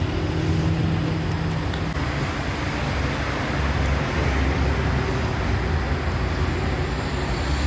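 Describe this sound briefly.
Steady low machine rumble, with indistinct voices mixed in and a faint high whine throughout.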